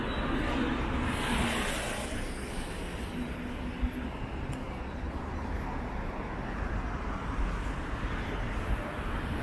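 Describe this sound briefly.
City street traffic: a steady rumble of cars.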